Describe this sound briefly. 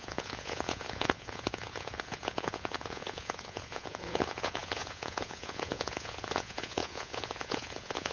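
Heavy rain falling steadily on a tarp shelter and the forest floor.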